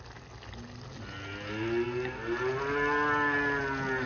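A cow mooing: one long call that starts about a second in, rises, holds for about three seconds and cuts off sharply.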